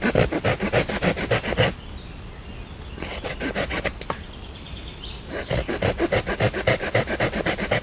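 Silky Pocket Boy folding pruning saw cutting a thin branch with fast rasping strokes, about eight a second. The strokes come in three bouts with short pauses, the middle bout shorter and fainter.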